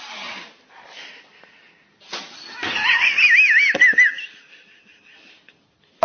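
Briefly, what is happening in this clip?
A cat and a puppy scuffling on a tiled floor.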